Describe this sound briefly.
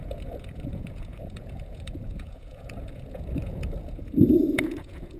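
Underwater sound through a GoPro housing: a low, steady rush of water with scattered small clicks and gurgles as the diver moves.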